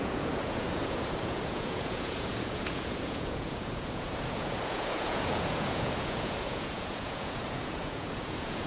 Après-midi. Vent moyen sur des plants de bambou.
Evening. Medium wind on bambou plants.
April 2019.
/Zoom h5 internal xy mic
Bretagne, France métropolitaine, France, 22 April